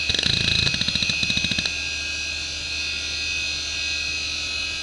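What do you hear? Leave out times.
Samsung WN310820A 1.08GB hard drive, a single-platter 4500 rpm IDE drive with a Nidec spindle motor, spinning with a steady low hum and a high whine.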